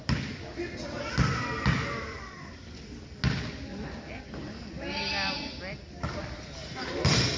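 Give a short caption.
A basketball bouncing on a hardwood gym floor a number of times at uneven intervals, during free-throw shooting, with people talking.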